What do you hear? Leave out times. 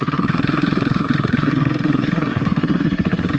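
KTM single-cylinder motorcycle engine running steadily at low revs.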